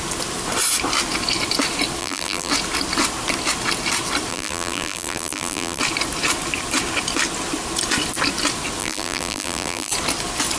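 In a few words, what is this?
chopsticks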